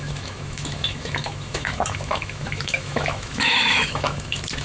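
People drinking from cans: faint swallowing and small mouth clicks over a low steady hum, with a short breathy noise about three and a half seconds in.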